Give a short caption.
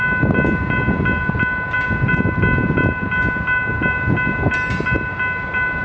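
Freight train of tank cars and covered hoppers rolling past close by, its wheels rumbling and clattering over the rails in uneven surges. A steady high-pitched ringing tone sits over the rumble.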